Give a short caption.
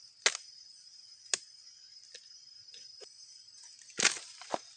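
A steady, high-pitched insect chorus of crickets or cicadas, broken by a dozen or so sharp cracks and knocks at irregular intervals.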